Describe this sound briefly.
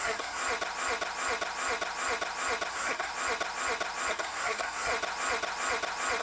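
Toyota 86 engine being cranked over by its starter without catching.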